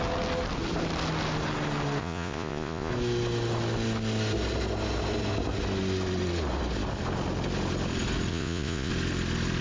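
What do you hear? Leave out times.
Motorcycle engine running at speed. Its pitch rises as it accelerates and drops back at each gear change, over constant wind rush.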